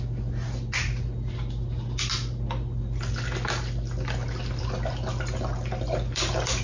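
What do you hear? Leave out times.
A plastic water bottle being handled and opened.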